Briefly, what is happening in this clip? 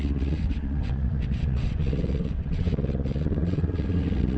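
Motorcycle engine running at road speed with wind rushing over the microphone.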